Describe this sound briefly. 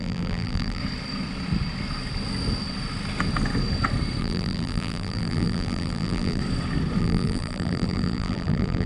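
Wind buffeting the microphone.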